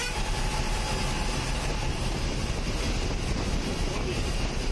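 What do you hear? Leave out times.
Steady engine and road noise heard from inside a moving bus.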